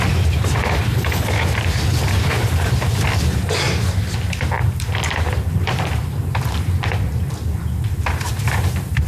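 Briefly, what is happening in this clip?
Indoor sports hall ambience: a steady low hum with scattered small knocks and shuffling footsteps.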